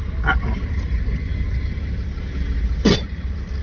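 Steady low rumble of a car idling, heard inside its cabin, with one sharp knock about three seconds in.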